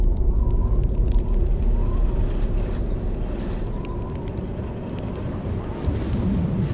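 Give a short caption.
A deep low boom that opens into a heavy low rumble, slowly fading.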